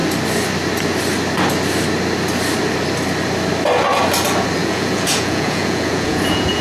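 Stainless steel mixing bowl clinking and knocking against the steel counter and tray as coated pork pieces are handled, with a single clink about a second in and a short clatter about three and a half seconds in, over a steady room hum.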